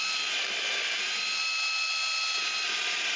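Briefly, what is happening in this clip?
A few sharp clicks and taps.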